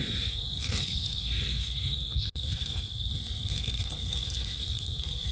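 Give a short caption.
Insects trilling steadily in one high, unbroken tone, with scattered small crackles and scrapes from dry leaf litter and a knife trimming mushroom stems.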